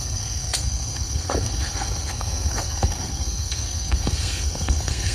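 Steady high drone of crickets, with scattered footstep clicks and rustles on a leaf-strewn dirt path; one sharp click about a second in is the loudest sound.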